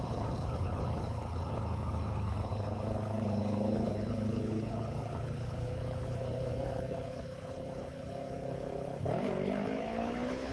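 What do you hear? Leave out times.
Yamaha YZF-R25's parallel-twin engine running through an aftermarket Tiger exhaust while being ridden. Its pitch climbs and drops again and again.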